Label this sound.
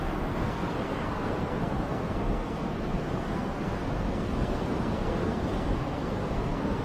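ocean waves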